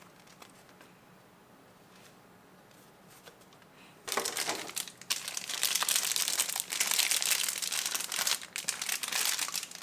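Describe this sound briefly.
Plastic packaging crinkling as it is handled.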